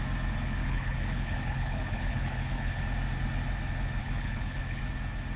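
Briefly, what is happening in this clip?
City shuttle bus engine idling.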